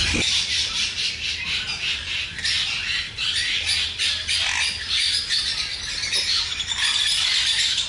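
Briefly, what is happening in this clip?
Newborn hamster pups squeaking: a dense, continuous chatter of short high-pitched squeaks.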